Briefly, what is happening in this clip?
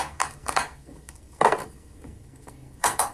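Hard plastic toy pieces handled and knocked together: a plastic toy egg and toy dishes give irregular clicks, taps and short scraping rubs, some in quick clusters.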